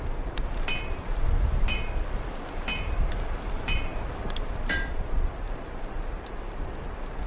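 Steady low rumble of storm wind with the light crackle of an open fire. Over it come five sharp metallic clinks about one a second, the last one lower in pitch.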